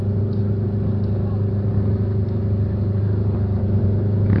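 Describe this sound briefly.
Vintage Alfa Romeo racing car's engine idling steadily.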